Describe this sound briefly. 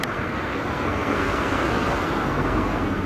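Kawasaki Zephyr 1100's air-cooled DOHC inline-four idling steadily through a Mid-Knight four-into-one exhaust.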